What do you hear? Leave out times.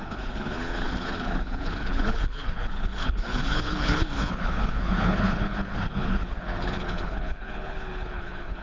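Off-road motorcycle engine heard from the rider's helmet, revving up and down as the bike rides over rough dirt trail. Wind buffets the microphone.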